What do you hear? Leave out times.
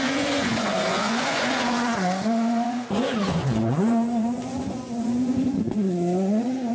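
Rally car engine revving hard and changing gear as it drives through a water splash, the pitch climbing and dropping several times.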